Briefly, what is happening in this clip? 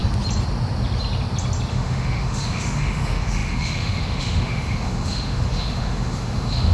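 Outdoor garden ambience: birds chirping over a steady low rumble.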